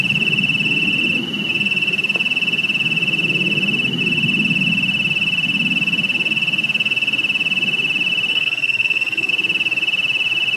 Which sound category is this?
Soundscapes > Nature